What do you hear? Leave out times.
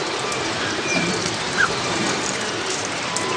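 Kea calling.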